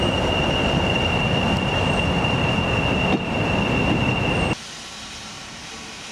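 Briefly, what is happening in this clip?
English Electric Class 40 diesel locomotive running under power, its engine rumble topped by the high, steady turbocharger whistle these locomotives are known for.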